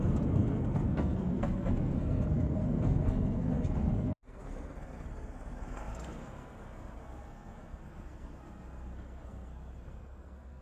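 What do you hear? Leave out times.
Riding in an open carriage of a 600 mm narrow-gauge forest railway: a steady rumble and rattle of wheels and couplings on the track, with sharp clicks now and then from the rails.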